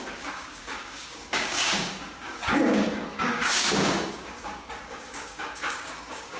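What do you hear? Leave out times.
A dog searching among cardboard boxes on a tile floor: a series of short, noisy bursts of breathing and movement.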